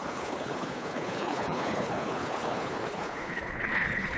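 Steady rushing sea ambience, an even wash of noise with no distinct strokes. A faint steady high tone joins it near the end.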